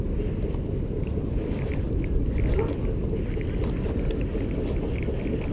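Steady low rumble of wind buffeting the camera microphone, with faint ticking from a baitcasting reel being cranked.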